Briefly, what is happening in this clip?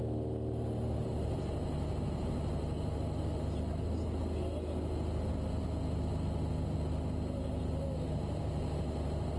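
Propeller-driven piston engine of a 1956 Cessna 172, a Continental O-300 six-cylinder, heard from inside the cockpit during approach and landing.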